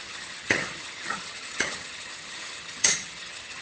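A steel spoon stirs vermicelli upma in an aluminium pot, giving a few short scrapes and knocks against the pot. The loudest knock comes about three seconds in.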